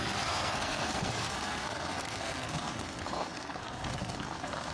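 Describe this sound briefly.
Beaten egg with chopped greens poured into hot oil in a wok, frying with a loud sizzle. The sizzle starts suddenly as the egg hits the oil and eases slightly as it sets.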